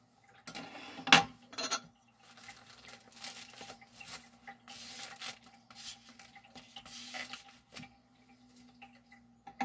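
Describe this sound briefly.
Metal kitchen utensils, a knife and tongs, clinking and knocking against a glass saucepan and the cooktop. The clicks and clatters come in scattered, uneven bursts.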